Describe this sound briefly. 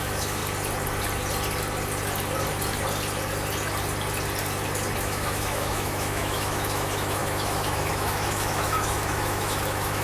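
Aquarium filter or pump running: a steady rush of moving water over a constant low hum.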